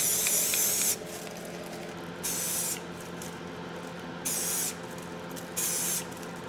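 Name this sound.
spray paint can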